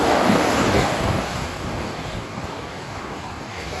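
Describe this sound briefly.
Ocean surf breaking and washing up a sandy beach: a continuous rush that swells as each wave breaks.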